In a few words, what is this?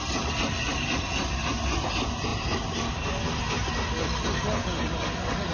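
steam locomotive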